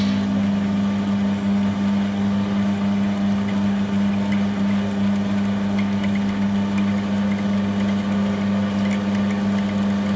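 Electric motor of a rod-wrapping machine running at a steady speed, turning the rod blank while red thread is wound onto it; an even, unchanging hum.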